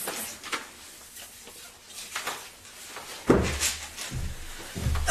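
Footsteps thudding on a hollow wooden platform as a person walks up to the pulpit, starting with a sudden heavy thud about two-thirds of the way in and going on as several low thumps, with a short rustle near the end.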